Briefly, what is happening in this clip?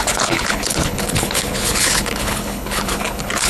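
Glossy sticker sheet crinkling and crackling in irregular bursts as fingers handle it right at the microphone and peel stickers off the backing, over a steady low hum.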